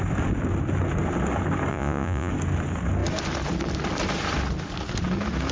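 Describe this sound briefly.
Steady low rumble of wind buffeting the microphone, mixed with tyre noise as an electric bike rolls over slushy, snowy pavement.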